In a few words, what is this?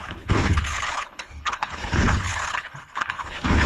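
brush cutter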